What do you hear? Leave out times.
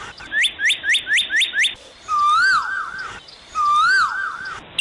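A small songbird singing close by.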